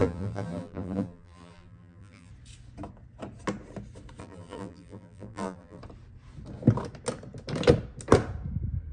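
Plastic clicks and knocks from a Keurig 2.0 single-cup coffee brewer being loaded by hand: the lid lifted, a K-cup pod set into the holder, then the lid pressed shut, with the loudest knocks near the end.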